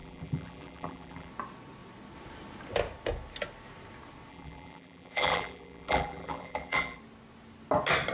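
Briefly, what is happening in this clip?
Detachable non-stick plates of a SOLEMOOD hot sandwich maker being unclipped, lifted out and set down.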